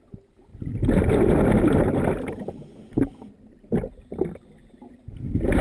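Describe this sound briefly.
Scuba diver breathing through a regulator underwater.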